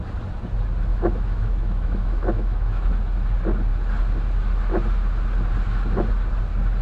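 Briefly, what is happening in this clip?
Windshield wipers sweeping at a steady pace.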